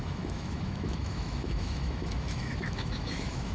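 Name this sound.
footsteps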